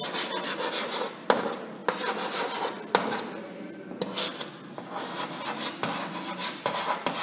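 Chalk writing on a blackboard: a continuous scratching rasp, with sharp taps as strokes begin.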